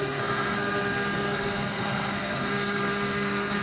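Avid CNC router's spindle and end mill cutting a pocket into a hardwood block: a steady whine and hum over the noise of the bit chewing through the wood.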